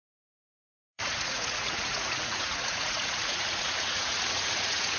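Hot spring water running and trickling over stones, a steady hiss that starts about a second in after silence.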